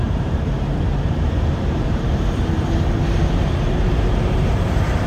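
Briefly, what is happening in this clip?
In-cab sound of a 1984 Chevrolet El Camino SS cruising at highway speed: a steady low engine and road rumble.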